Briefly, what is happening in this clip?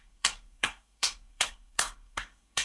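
Body-percussion single paradiddle (right, left, right, right, left, right, left, left): open-hand slaps on the thighs and knees, with the first stroke of each group played on the opposite shoulder.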